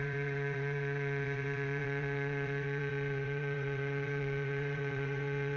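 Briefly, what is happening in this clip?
Electric motor and propeller of an FPV model plane running at steady cruise throttle, giving a constant droning whine with wind rush, heard from a camera mounted on the plane.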